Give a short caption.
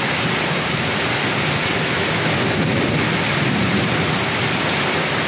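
Heavy rain falling steadily in a thunderstorm, with several rolls of thunder rumbling underneath.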